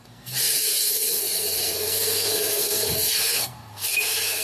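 Compressed-air blow gun hissing in blasts down the water jackets of a 1970 Oldsmobile 350 V8 block, blowing loose rust and scale out of the coolant passages. The blast starts about half a second in, cuts off briefly just before the four-second mark, then starts again.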